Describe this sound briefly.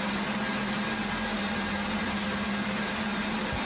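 Rack-mounted servers and network switches running, their cooling fans giving a steady hum with an even hiss.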